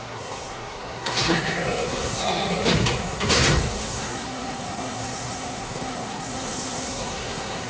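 Passenger doors of a JR West 207 series commuter train opening at a station stop. A sudden rush of noise comes about a second in, with a few short tones, then two loud clunks as the door leaves slide open. The stopped train's steady hum follows.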